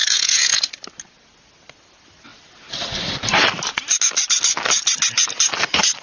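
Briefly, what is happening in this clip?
Small ice-fishing reel ratcheting: two short bursts of rapid clicking.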